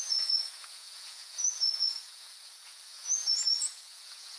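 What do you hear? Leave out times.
Purple-throated sunbird calling.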